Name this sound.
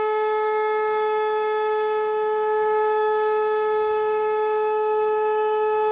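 siren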